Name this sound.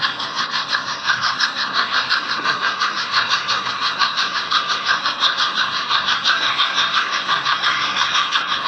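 model train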